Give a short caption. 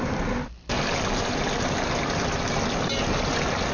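Mutton curry with tomatoes and yogurt masala simmering in a pot, a steady bubbling sizzle of oily gravy.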